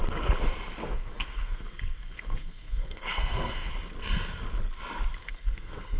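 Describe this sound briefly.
Wind buffeting the microphone: a low rumble that rises and falls in gusts, with a light hiss over it.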